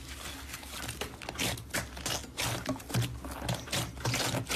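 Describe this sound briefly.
Hands squeezing and kneading a large batch of soft slime, with dense squishing and popping.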